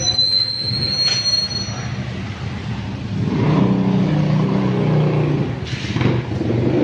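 A high, steady squeal lasting about two seconds, followed from about three and a half seconds in by the louder running of a motor vehicle engine.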